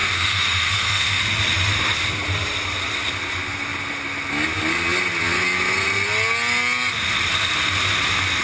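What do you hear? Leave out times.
Supermoto racing quad's engine at race pace, heard from on board.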